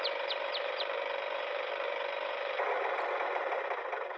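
Small electric motor of a homemade toy tractor running steadily, with a rubbing, rattling drive. The sound grows rougher about three seconds in and fades out near the end.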